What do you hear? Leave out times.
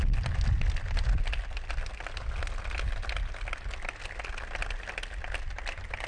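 Crowd applauding, many hands clapping densely.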